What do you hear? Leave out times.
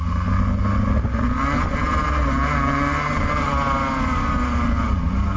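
Racing kart engine heard from on board at racing speed, its pitch falling and climbing again several times as the throttle comes off and on through the corners, over a steady low rumble.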